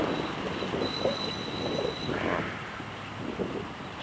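Steady, loud road-traffic noise with a thin, high-pitched squeal heard twice: briefly near the start, then again for over a second around the middle.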